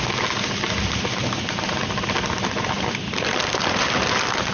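Plastic bag crinkling and rustling as plain breadcrumbs are shaken out of it into a stainless steel mixing bowl, with a louder burst of crinkling near the end.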